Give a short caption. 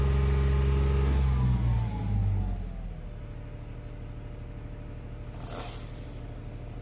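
Boom-lift truck engine held at raised revs.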